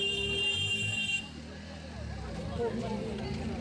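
A loud, steady horn blast that cuts off suddenly about one and a half seconds in, followed by quieter crowd chatter.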